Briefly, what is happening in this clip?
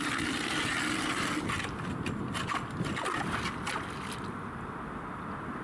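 Hand ice auger boring a hole through river ice.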